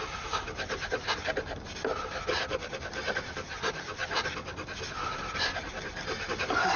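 Wooden spindle spun fast between the palms against a wooden board in a hand-drill attempt to light a fire by friction: rapid scratchy rubbing of wood on wood, with heavy strained breathing.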